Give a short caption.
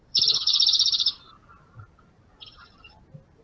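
Chipping sparrow singing.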